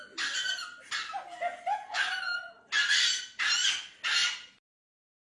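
A small long-haired dog yelping and screaming in reaction to a vet's injection in its foreleg. About seven shrill cries come in quick succession, then cut off suddenly.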